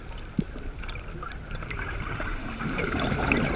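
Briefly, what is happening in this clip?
Scuba diver breathing through a regulator underwater.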